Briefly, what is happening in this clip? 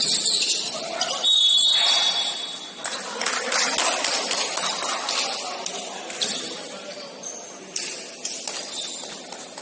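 Basketball game sounds in a gym: the ball bouncing on the court, sneakers squeaking and scattered voices of players and onlookers.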